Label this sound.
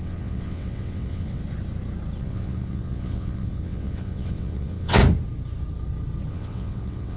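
diesel engine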